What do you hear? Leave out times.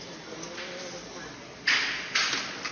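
Canon PIXMA MP287 inkjet printer's mechanism moving during a power-on test on a replacement main board: a quiet stretch.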